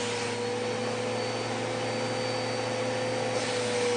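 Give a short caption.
Vacuum cleaner running steadily with a slightly wavering whine, its crevice nozzle being drawn over a cat's fur.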